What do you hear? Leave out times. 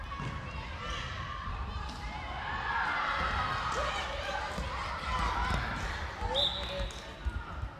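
Large sports hall during a children's dodgeball game: many children's voices and shouts echoing through the hall, with a ball bouncing and thudding on the floor.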